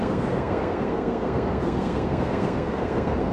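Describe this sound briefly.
New York City subway train running through an underground station: a loud, steady rumble of wheels on rail with a few faint clicks from the rail joints.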